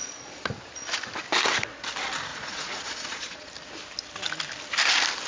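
Kitchen knife handled on a wooden chopping block: a sharp tap under half a second in, then a loud short scrape about a second in and another scrape near the end. Faint high chirps sound early on.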